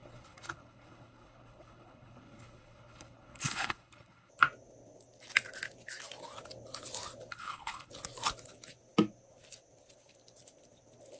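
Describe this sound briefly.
Glossy slime being pressed, squeezed and stretched by hand, giving off sharp sticky clicks and crackles.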